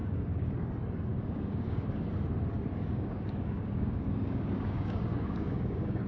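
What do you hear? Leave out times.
Steady low engine drone of a passing ship, with a constant rumble.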